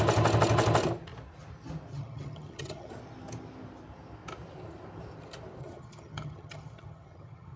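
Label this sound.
sewing machine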